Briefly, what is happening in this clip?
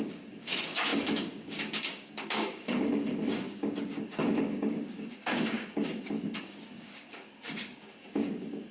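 Corrugated metal sheet rattling and knocking in irregular bursts as cats paw and bump against it.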